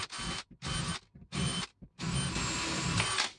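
Power drill run in short bursts of under half a second, with one longer run of about a second near the end, drilling pilot holes into a chipboard wall for wood screws.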